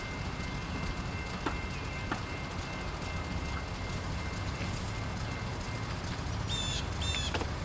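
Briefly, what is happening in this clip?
Outdoor ambience with a steady low rumble.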